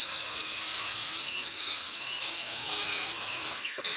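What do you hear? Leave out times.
Angle grinder spinning a wire wheel against the spoked metal gear wheel of a 1922 Daisy butter churn, wire-brushing it clean.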